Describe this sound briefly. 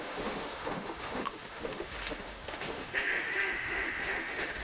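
A retriever splashing through shallow flooded-timber water.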